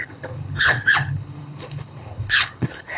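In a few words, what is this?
parrot chick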